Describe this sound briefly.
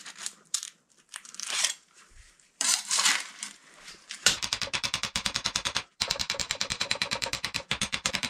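Crumbling and scraping as a pressed block of wet sawdust and wood chips is worked loose from a metal mould.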